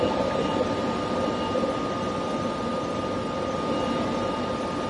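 ÖBB class 1116 Taurus electric locomotive at the head of a Railjet, standing with its cooling fans and electrics running: a steady whirring hum with a steady high whine over it. It cuts off suddenly at the very end.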